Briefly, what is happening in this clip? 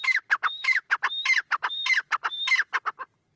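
Grey francolin (teetar) calling.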